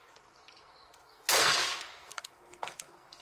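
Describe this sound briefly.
Side-by-side hammer shotgun firing at clays.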